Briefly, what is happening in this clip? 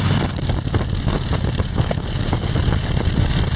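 Vehicles running at highway speed: a steady low engine drone under continuous wind and road noise.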